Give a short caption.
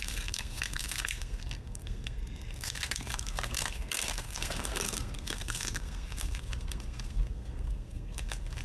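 Trading-card pack wrappers crinkling and tearing as packs are opened and handled, an irregular crackling rustle with a few sharper snaps.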